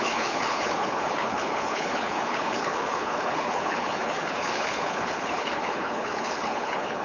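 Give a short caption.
Class 52 'Western' diesel-hydraulic locomotive D1009 moving slowly over curved station trackwork, its twin Maybach diesel engines running under a steady clatter of wheels over rail joints and pointwork.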